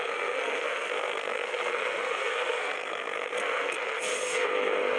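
Bomann DR 508 CB shower radio's small speaker hissing with AM-band static, no station coming in, with a steady tone running through the hiss. Crackles and short bursts of interference come in over the last couple of seconds as the tuning dial is turned.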